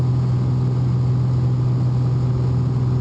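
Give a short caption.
Piper Lance's six-cylinder piston engine and propeller droning steadily in flight, heard from inside the cockpit.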